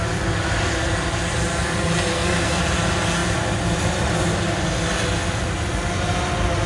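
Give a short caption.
Multirotor drone hovering, its propellers giving a steady hum with several held tones.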